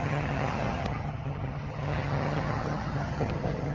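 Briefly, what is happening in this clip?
Road traffic driving past over a bridge, camper vans and a car swelling and fading in turn, with wind buffeting the microphone.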